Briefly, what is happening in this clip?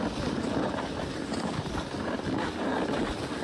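Wind buffeting the microphone over the irregular hiss and scrape of a board or skis sliding on snow, rising and falling unevenly.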